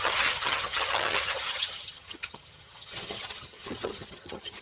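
Water splashing and sloshing in a small pool, dying down about two seconds in, then a few soft low thuds.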